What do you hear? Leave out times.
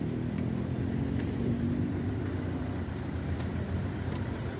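Steady low rumble of road traffic.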